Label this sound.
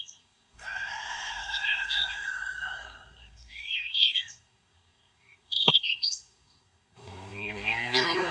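cow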